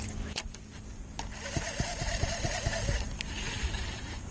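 Baitcasting reel being worked to clear a backlash (a bird's nest) in the line: a sharp click about half a second in, then a run of quick, even ticks, about five a second, lasting a second and a half.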